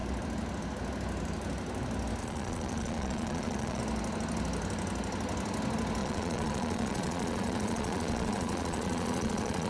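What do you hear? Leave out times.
Skid steer's Predator 670cc V-twin engine running at a steady speed.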